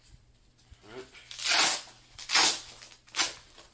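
Velcro fastener on a plate carrier's plate pocket being ripped open in three short tears, a little under a second apart.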